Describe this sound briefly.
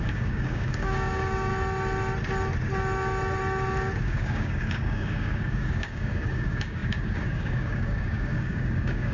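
ZCU-30 diesel locomotive's horn.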